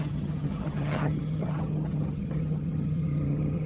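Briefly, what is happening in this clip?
2014 Suzuki RM-Z250 four-stroke single-cylinder motocross bike under way. The engine pitch climbs and drops again and again as the rider rolls on and off the throttle and shifts gears.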